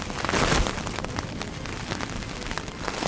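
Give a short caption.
Heavy rain drumming on a nylon dome tent, heard from inside, with a dense patter of drops on the fabric.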